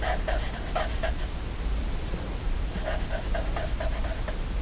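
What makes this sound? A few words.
pencil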